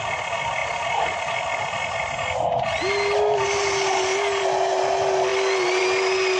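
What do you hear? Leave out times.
Motors of a radio-controlled model excavator whining as it works.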